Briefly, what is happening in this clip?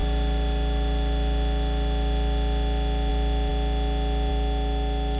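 A steady hum of several held tones over a low rumble.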